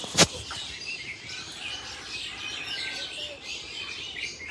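A chorus of many small birds chirping and calling at once, busy and overlapping, with a single sharp knock a little under half a second in.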